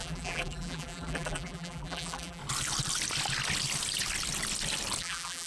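Water running from a hose over a whole trout held in the hands and splashing onto paving stones, a steady hiss that starts suddenly about two and a half seconds in, after a quieter stretch with a few faint clicks.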